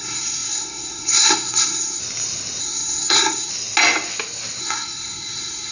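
Flatbread sizzling faintly in a hot pan after being turned over, with a soft knock about one and a half seconds in and two sharp clicks against the pan a little after three and four seconds in.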